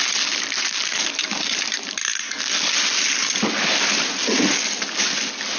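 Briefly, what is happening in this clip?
Plastic bubble wrap crinkling and crackling, with many sharp little clicks, as it is pulled and cut away from a cardboard monitor box.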